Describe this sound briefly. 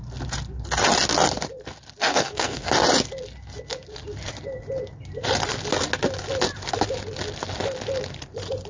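A parcel with a dress inside being unboxed: its packaging torn and crinkled in irregular bursts with short pauses between.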